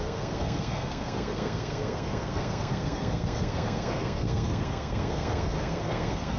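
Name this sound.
train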